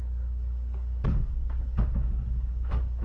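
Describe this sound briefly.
Scattered sharp knocks and thumps.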